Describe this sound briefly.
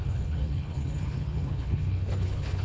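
Old 1999 Volvo bus with a Darwin body heard from inside the cabin while driving.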